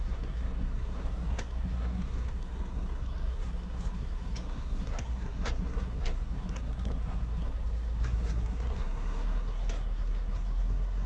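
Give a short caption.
A truck's engine and road noise heard from inside the cab while driving.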